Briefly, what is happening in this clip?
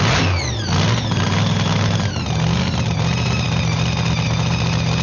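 Supercharged 526-cubic-inch Hemi V8 of a Pro Mod drag car running.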